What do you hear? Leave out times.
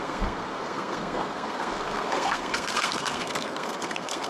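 Steady rush of river water.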